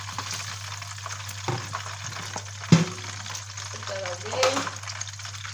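Hot oil sizzling steadily in a wok as chicken pieces fry, with two sharp knocks from the spatula against the pan, the louder one about three seconds in.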